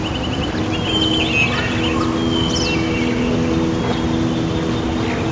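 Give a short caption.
Outdoor ambience.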